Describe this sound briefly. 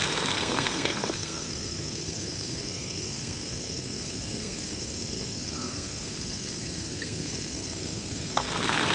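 Hot oil sizzling and crackling steadily as battered meat deep-fries in an aluminium mess tin.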